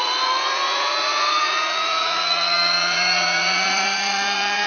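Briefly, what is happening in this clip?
Small compressed-air motor, driven by air from a trompe ram, spinning up from a standstill.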